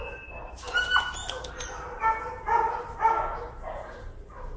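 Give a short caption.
Dog screaming and yelping in a string of short high cries, protesting pressure on its leash.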